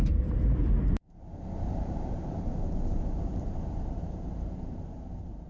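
Car driving, with steady road and engine rumble heard from inside, which cuts off abruptly about half a second in. It is followed by a low rumbling swell that rises quickly and then slowly fades away.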